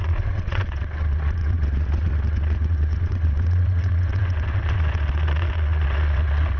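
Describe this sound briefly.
Racing kart engine running flat out on track, recorded onboard.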